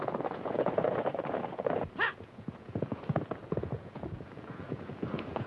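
Hoofbeats of several horses galloping, a dense, quick, irregular clatter, with a short high cry about one and a half seconds in.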